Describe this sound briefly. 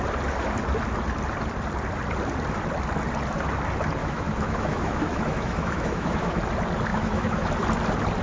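River water flowing steadily past the bank, an even rushing.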